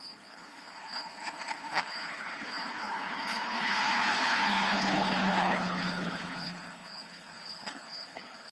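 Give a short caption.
Small metal clicks and taps as a bracket ring is fitted onto a finder's rail and its screws are turned with a hex key.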